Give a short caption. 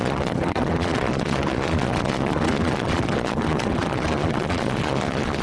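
Wind buffeting the microphone over a motorboat running through rough, choppy water, loud and steady.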